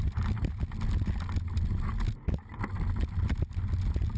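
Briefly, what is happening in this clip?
Loud wind buffeting and rumble on an action camera riding on a mountain bike as it descends a dirt flow track. The noise dips briefly a few times.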